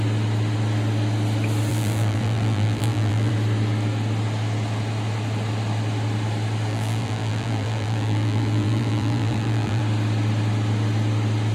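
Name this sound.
machine hum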